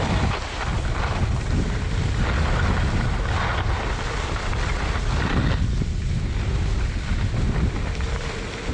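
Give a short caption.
Wind buffeting a GoPro's microphone during a downhill ski run, a heavy steady rumble. Over it, the hiss of skis sliding over groomed snow rises and falls with the turns.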